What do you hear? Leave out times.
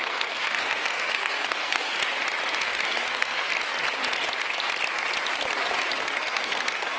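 A room full of people clapping in a steady, sustained round of applause, with a few voices calling out over it.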